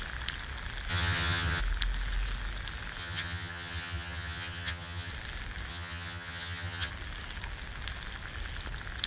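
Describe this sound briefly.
Egg frying in a pan: a faint steady sizzle dotted with sharp pops and crackles as bubbles in the white burst.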